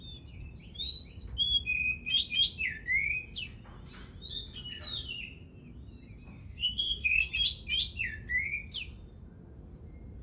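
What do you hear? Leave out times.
Oriental magpie-robin (kacer) singing.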